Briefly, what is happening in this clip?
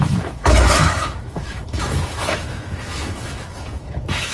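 Scissors snipping and the tent's fabric wall rustling as it is cut and handled.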